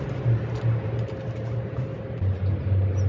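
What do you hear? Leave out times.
Scattered light clicks and taps of bicycle parts being handled.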